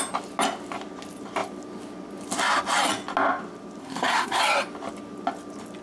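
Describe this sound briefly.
A kitchen knife cuts raw chicken drumstick meat on a wooden cutting board: short scraping strokes of the blade and a few sharp taps of the knife against the board. A faint steady hum runs underneath.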